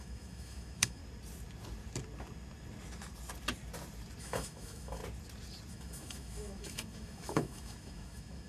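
Plastic CD jewel case being handled: several sharp clicks and light taps at uneven intervals, the loudest about half a second in and another near the end, over a low steady hum.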